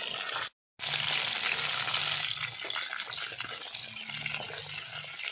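Small whole brinjals sizzling as they fry in hot oil in a clay pot, turned with a wooden spatula: a steady hiss. The sound drops out briefly just before half a second in.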